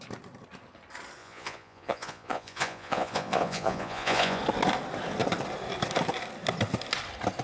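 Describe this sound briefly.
Skateboard on concrete: urethane wheels rolling, broken by many sharp clacks of the tail popping and the board landing during flatground tricks.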